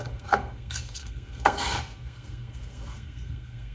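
Hands handling small unboxed drone accessories on a tabletop: a few light taps as items are set down, and a sharper tap with a short crinkle of plastic bagging a little under two seconds in.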